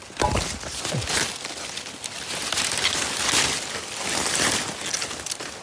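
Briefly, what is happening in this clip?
Scattered rustling and crackling of leaves and twigs being handled and stepped on.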